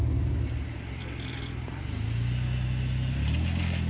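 A Jeep's engine running under load off-road. It eases off about a second in, then revs back up in two steps, around two and three and a half seconds in.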